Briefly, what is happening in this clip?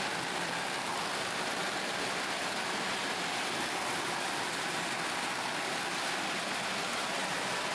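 Several electric toy trains running at once on three-rail tinplate track: a steady, even noise of metal wheels on the rails and the locomotives' motors, with no pauses or changes.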